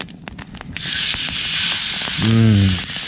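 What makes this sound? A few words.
frying meat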